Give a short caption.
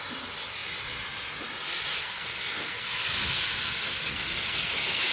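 Steam locomotive letting off steam.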